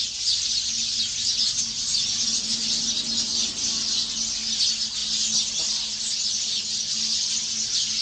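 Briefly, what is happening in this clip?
Dense, continuous high-pitched chattering of a large flock of birds calling together in the trees.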